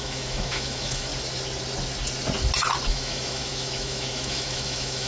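Kitchen work sounds: a few light taps and one sharper clatter of utensils or dishes about two and a half seconds in, over a steady low hum and a faint hiss.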